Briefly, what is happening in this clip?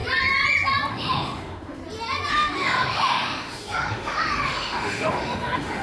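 A crowd of young children chattering and calling out at once, many voices overlapping without a break.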